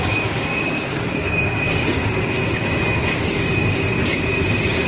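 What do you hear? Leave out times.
Automatic toilet-roll and kitchen-towel packing machine running: a dense, steady mechanical clatter under a continuous high-pitched whine, with irregular sharp clicks and knocks.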